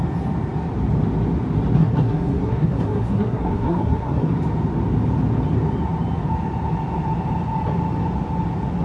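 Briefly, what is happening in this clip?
Interior running noise of a Kawasaki Heavy Industries C151 metro train under way.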